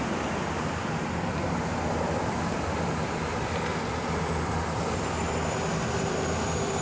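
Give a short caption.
Steady road traffic noise from passing cars on an adjacent road.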